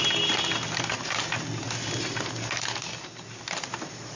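A cloth rubbing and wiping on an Epson L565 printer's ADF scanner glass strip, with irregular scuffs and small plastic clicks from handling. The strip is being wiped clean of dust that made the ADF sensor falsely detect paper.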